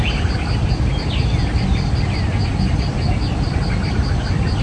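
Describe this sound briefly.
Outdoor forest sound: an insect trilling steadily in fast, even pulses, with scattered short, falling bird chirps over it. A low rumble runs underneath, with one dull bump late on.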